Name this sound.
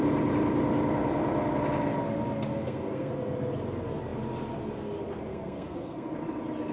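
bus engine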